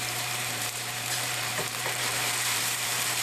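Sauce simmering and sizzling in a wok on a gas burner while a wooden spoon stirs it, thickening after potato-starch slurry has gone in; the spoon gives a few light knocks on the pan. A steady low hum runs underneath.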